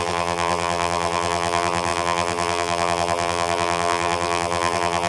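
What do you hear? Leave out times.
Electric household sewing machine stitching mosquito netting.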